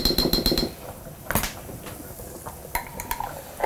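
Metal kitchen utensils clinking: a quick run of rapid light taps with a ringing tone in the first second, then a single sharp clink about one and a half seconds in, and a few faint knocks near the end.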